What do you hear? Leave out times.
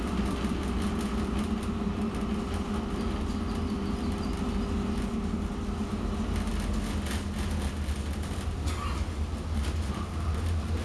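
Interior running noise of TEC tram 7416 on street track: a steady low rumble of wheels and motors.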